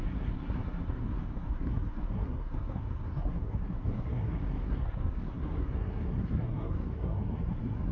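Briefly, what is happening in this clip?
Steady road and engine noise of a vehicle on the move.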